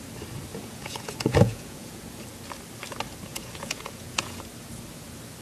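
A six-lined whiptail's feet scrabbling on a clear plastic tub: scattered light clicks and taps, with one louder thump about one and a half seconds in.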